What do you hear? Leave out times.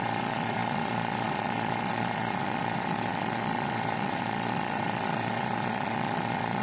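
Gravity-feed paint spray gun hissing as compressed air sprays paint.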